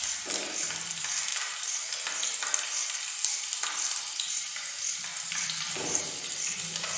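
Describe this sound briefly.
Rice oil sizzling in a small nonstick frying pan as garlic, cumin seeds and green chillies fry, stirred with a silicone spatula.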